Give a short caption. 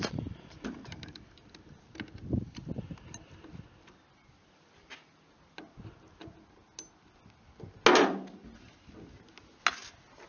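Scattered metallic clicks and knocks of a Desert Tactical Arms SRS bullpup rifle being worked on as its barrel is loosened and pulled out of the receiver.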